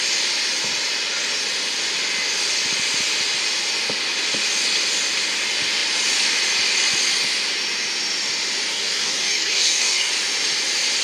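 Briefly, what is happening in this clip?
Rolls-Royce AE 3007 turbofans of an Embraer regional jet running at idle: a steady high whine and hiss.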